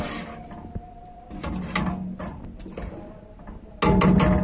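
A ladle stirring soup in a stainless steel pot: a soft scrape at the start, a faint click about two seconds in, then a quick run of loud clinks of the ladle against the pot near the end.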